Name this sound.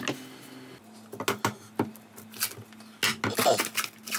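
food preparation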